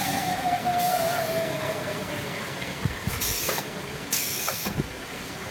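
Pneumatic cylinders of a semi-automatic napkin machine cycling: four short bursts of compressed-air hiss in two pairs over a steady factory hum. A thin whine slowly drops in pitch during the first half.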